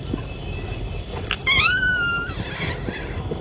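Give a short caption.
Newborn puppy squeaking in high, thin cries.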